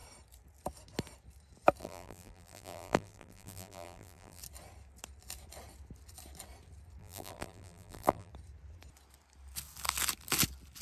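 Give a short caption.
Large cleaver-style knife chopping on a wooden cutting board.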